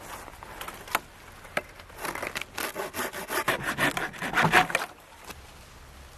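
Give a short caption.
Hand saw cutting through wood in several bouts of rapid back-and-forth strokes, with short pauses between them.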